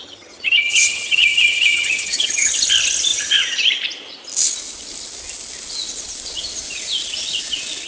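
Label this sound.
birds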